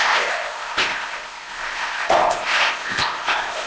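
Irregular footsteps scuffing and knocking on the floor of a small room, about six in a few seconds, the loudest a little past halfway.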